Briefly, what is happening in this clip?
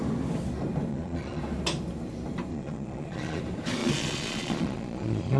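QR 2000 class diesel railmotor running along the track, heard from on board: a steady engine drone with irregular clicks and clunks from the wheels on the rails.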